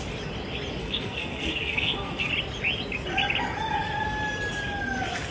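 A rooster crowing once, a drawn-out call of about two seconds that starts a little past the middle and falls slightly at the end, with small birds chirping briefly just before it.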